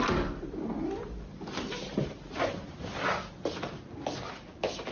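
A sharp click at the very start, then a cat making a series of short, soft sounds, about two a second.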